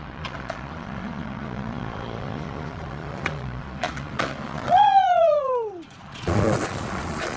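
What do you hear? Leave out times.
Skateboard wheels rolling on concrete, broken by sharp pops and hard landings of the board.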